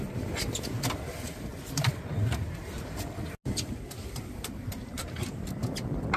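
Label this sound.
wind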